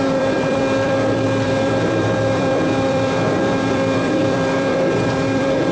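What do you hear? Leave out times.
Electric motor of a forklift battery-changing machine running with a steady whine, holding one constant pitch.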